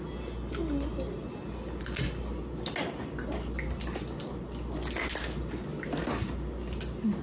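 Seafood boil being eaten: wet squishing and handling of sauce-coated crab legs and lobster, with a handful of sharp cracks and clicks of shell being broken, and chewing.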